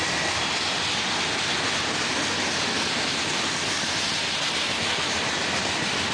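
Freight train's covered hopper cars rolling past at close range: a steady, loud rushing noise of steel wheels running on the rails.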